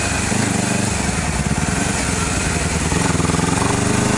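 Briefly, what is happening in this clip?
Honda CBR250RR motorcycle engine.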